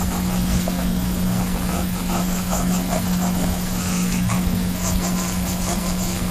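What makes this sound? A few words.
pencil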